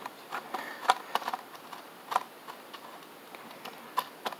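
Light, irregular clicks and taps of small parts being handled against a clear acrylic plate, about eight or nine sharp ticks spread unevenly with quiet between them.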